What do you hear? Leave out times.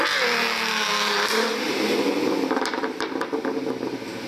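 Car engine revving hard, its pitch rising and falling, over tyre screech as in a burnout.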